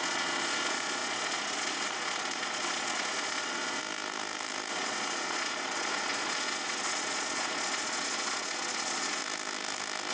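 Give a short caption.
AC MIG welding arc on aluminum from a Lincoln Power Wave S350, running 4043 wire in straight argon.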